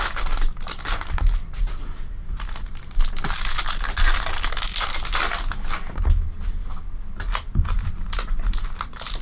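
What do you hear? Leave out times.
Foil trading-card pack wrappers being torn open and crinkled by hand, in repeated rustling bursts.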